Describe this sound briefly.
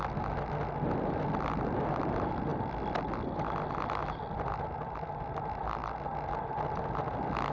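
Riding noise picked up by a camera mounted on a moving bicycle: a steady low rumble and wind rush, broken by frequent short rattles and knocks as the bike goes over bumps in the road.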